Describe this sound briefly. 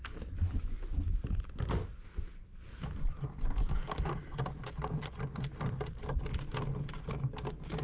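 Hands twisting a wire nut onto a bundle of copper wires at an electrical outlet box, with irregular small clicks and scraping.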